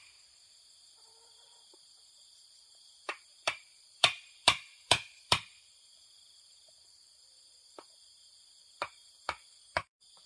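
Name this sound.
chopping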